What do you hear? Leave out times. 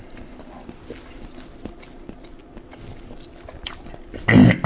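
Close-up mouth sounds of a man eating seafood: biting and chewing with many short wet smacks and clicks.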